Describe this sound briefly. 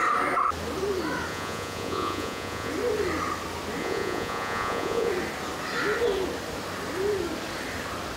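Several birds chirping and calling together in quick, overlapping trills.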